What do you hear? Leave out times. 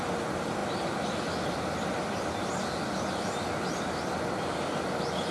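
Steady machinery hum with a faint steady tone running through it, and short high bird-like chirps repeating over it.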